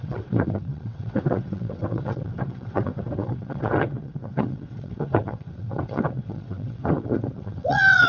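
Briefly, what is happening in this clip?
Wind buffeting the microphone, a continuous low rumble broken by irregular gusty thumps.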